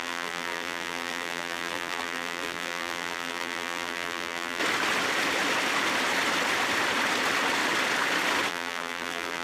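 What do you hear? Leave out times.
Shallow stream of running water, a steady unbroken rush of water noise.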